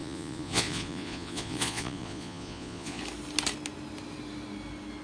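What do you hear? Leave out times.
A few sharp plastic clicks from handling and squeezing a small battery-powered SilverCrest handheld bag sealer, over a steady low hum.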